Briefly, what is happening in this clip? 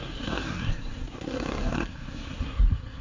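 Dirt bike engine running under riding load, its pitch rising and falling as the throttle opens and closes, heard through wind noise on the helmet-mounted microphone.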